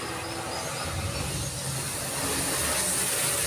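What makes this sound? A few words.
hiss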